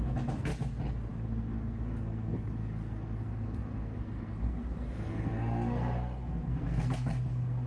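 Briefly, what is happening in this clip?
Abarth 124 Spider's 1.4-litre turbo four-cylinder through a Monza exhaust with its valves wired open and a 200-cell sports cat, heard from the open cockpit as the car drives along. The engine pulls and eases off a few times.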